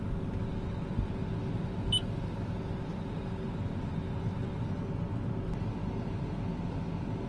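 Case IH Magnum 340 tractor's diesel engine running, heard from inside the cab, with a steady whine over the rumble while the hydraulics unfold the wings of an anhydrous ammonia toolbar.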